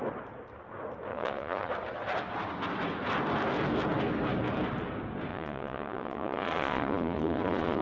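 A Dassault Rafale fighter's twin jet engines as it flies overhead: a loud, rough jet noise with crackling. It grows louder about two and a half seconds in and stays loud.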